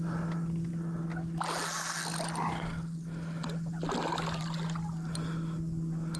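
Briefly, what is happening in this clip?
Hooked redfish splashing and thrashing at the surface beside a small boat during the fight.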